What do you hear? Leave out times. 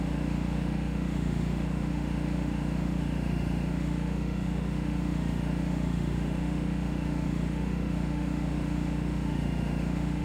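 Small gasoline engine of a portable bandsaw sawmill running steadily at an even speed.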